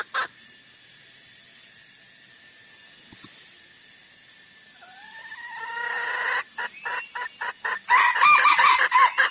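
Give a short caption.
Junglefowl lure-call recording.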